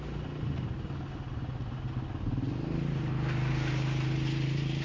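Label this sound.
vehicle engine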